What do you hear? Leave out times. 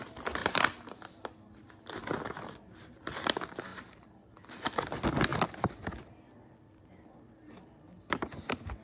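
Plastic dog-treat pouch crinkling in the hands as a treat is taken out, in irregular bursts with a couple of short pauses.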